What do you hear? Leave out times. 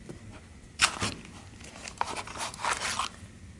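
Paper and plastic packaging rustling and crinkling as the parts of a flashlight kit are unpacked by hand, in irregular bursts with a few sharp clicks of small parts being handled.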